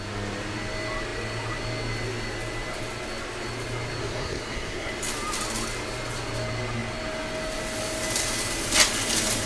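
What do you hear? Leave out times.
Gray Shark upright vacuum running with its brushroll on over carpet, giving a steady motor whine. It picks up a scattered glitter mix.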